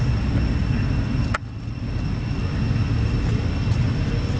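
Steady outdoor background rumble with two constant high-pitched tones over it, broken by a single sharp click about one and a half seconds in.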